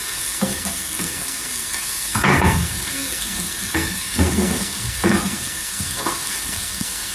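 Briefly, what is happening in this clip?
Chicken sizzling in a double-sided Happy Call pan, a steady frying hiss. A few sharp knocks and clicks break through it.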